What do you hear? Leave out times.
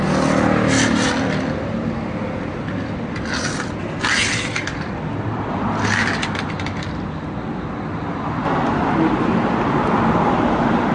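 A person's clothing and shoes scraping and rustling on pavement in several short bursts while crouching and crawling.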